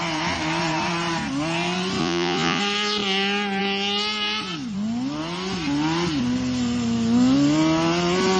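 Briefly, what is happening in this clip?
Ride-on lawn mower engine running hard, its pitch repeatedly sagging and picking back up.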